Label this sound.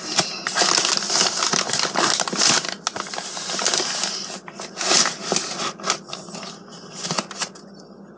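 flour bag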